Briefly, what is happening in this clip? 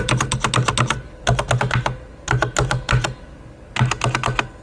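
Typing on a Corsair K60 RGB PRO SE mechanical keyboard with Cherry Viola linear switches and PBT keycaps.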